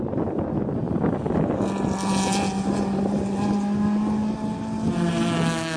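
Track cars' engines running at speed, with wind buffeting the microphone; about one and a half seconds in one engine's steady note comes through clearly, and it drops lower in pitch in the last second or so.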